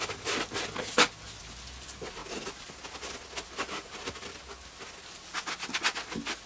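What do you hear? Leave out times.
Hand cleaning inside a car's wheel arch: irregular scratchy rubbing and small clicks against the arch liner and suspension parts.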